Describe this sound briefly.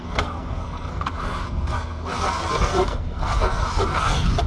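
Arrma Outcast 8S RC truck's brushless electric motor whining, its pitch rising and falling as it speeds up and slows, over a steady low rumble.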